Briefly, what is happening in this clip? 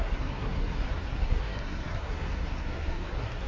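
Street ambience.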